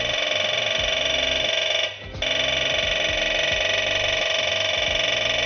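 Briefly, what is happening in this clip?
Dot-peen marking gun hammering a VIN into a catalytic converter's shell.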